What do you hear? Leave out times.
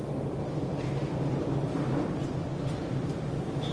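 Steady low hum and rumble of a large hall's room noise through a camcorder microphone, with scattered faint clicks.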